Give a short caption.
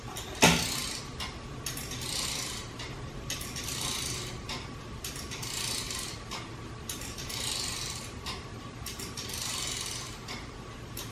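3D-printed kinetic wall sculpture's gear mechanism running as its arcs turn.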